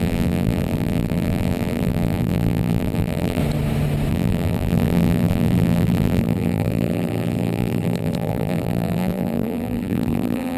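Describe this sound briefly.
Motorcycle engine heard from the rider's seat over steady wind noise, its note sinking slowly while cruising.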